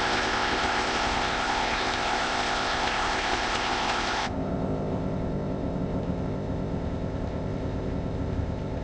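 Car engines idling: a noisy, even rumble for the first half, then a sudden change about halfway to a quieter, steady engine hum.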